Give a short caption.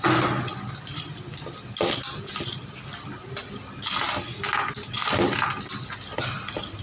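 A metal spoon clinking and scraping against a steel bowl while mixing crumbly seasoned rice rava.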